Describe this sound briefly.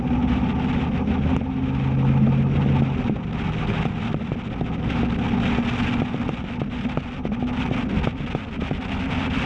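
The 2004 Dodge Ram 1500's 5.7-litre Hemi V8 running down the road through a straight-piped true dual exhaust with Dynomax Race Bullet mufflers and no catalytic converters, a steady deep exhaust note.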